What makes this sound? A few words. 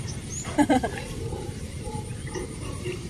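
fish trap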